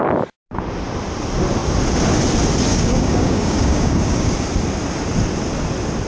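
Surf breaking and washing against jetty rocks, with steady wind blowing across the microphone.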